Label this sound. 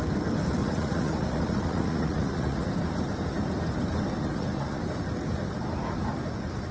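tractor engine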